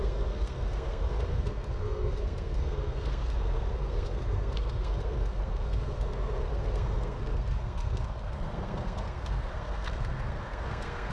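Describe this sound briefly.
Wind rushing over the microphone of a camera on a moving bicycle, a steady low rumble.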